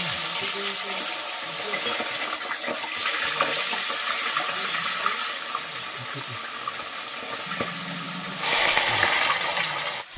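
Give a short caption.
Food sizzling in hot oil in a cooking pot, with stirring.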